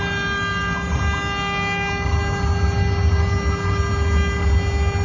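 CNC router spindle running steadily as the bit carves a relief into the board: a steady whine made of several tones over a continuous low rumble.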